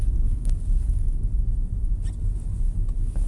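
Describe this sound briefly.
A car driving on a road, heard from inside the cabin: a steady low rumble of engine and tyre noise.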